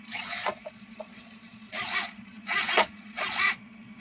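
Hobby servos in an R2-D2 droid's door and arm mechanism, moved by hand control in short, jerky steps: five brief whirring bursts of motor and gear noise. A low, steady servo buzz runs between them.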